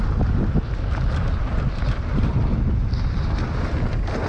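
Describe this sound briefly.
Wind buffeting the microphone of a camera on a mountain bike riding fast downhill, over a steady low rumble of the Specialized Enduro's tyres on hardpacked dirt trail. Scattered short clicks and rattles from the bike run through it.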